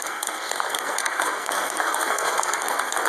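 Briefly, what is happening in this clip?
Congregation applauding.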